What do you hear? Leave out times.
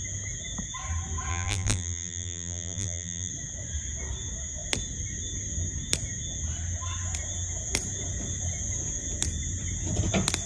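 Steady high-pitched chorus of night insects, several droning tones layered together.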